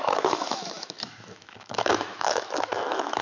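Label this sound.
film peeling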